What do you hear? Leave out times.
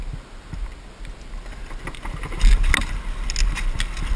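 Downhill mountain bike on a fast descent.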